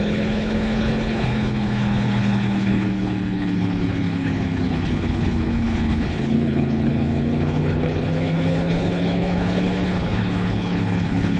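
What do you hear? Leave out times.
Yamaha MT-10's crossplane inline-four engine under way, its pitch climbing and falling as it accelerates and eases off through bends.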